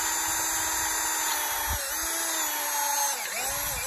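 Cordless drill boring into a steel T-post, its motor giving a steady whine. The pitch sags about two seconds in and wavers several times near the end as the bit loads up against the steel.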